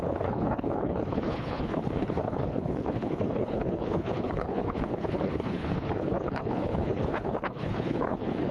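Strong wind buffeting the camera's microphone, a loud, steady rumble with a few brief crackles.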